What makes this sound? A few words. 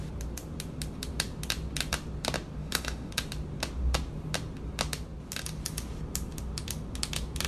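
fingernail tapping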